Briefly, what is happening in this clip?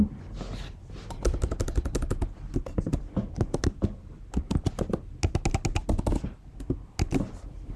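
Typing on a computer keyboard: bursts of rapid key clicks with short pauses between them.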